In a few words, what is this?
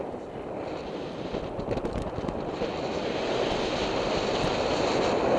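wind noise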